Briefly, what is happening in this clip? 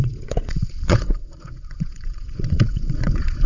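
Wind and surf on a beach.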